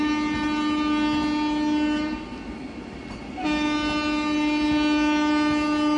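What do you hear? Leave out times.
Vande Bharat Express trainset sounding its horn in a series of long blasts.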